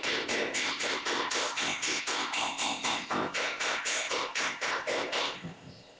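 A fast, even run of sharp knocks like hammer blows, about four a second, stopping shortly before the end.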